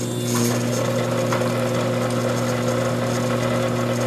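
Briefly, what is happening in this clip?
Hydraulic forging press squeezing a red-hot wootz steel ingot, its pump motor running with a steady hum.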